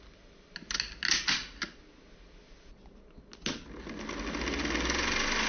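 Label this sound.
Lego motor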